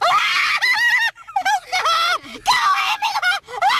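A woman screaming in about four high-pitched shrieks of a second or so each, with short breaks between them.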